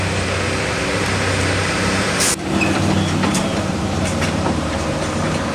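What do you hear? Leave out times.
Heavy lorries' diesel engines running as they pull slowly past.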